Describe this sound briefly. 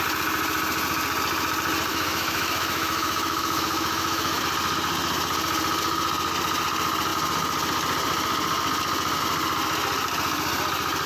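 Walk-behind crop reaper's small petrol engine running steadily under load while its cutter bar mows standing wheat.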